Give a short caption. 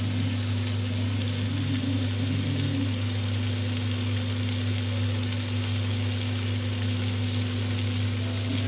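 Chicken livers and potato cubes sizzling in a frying pan as the sauce cooks down, over a steady low hum.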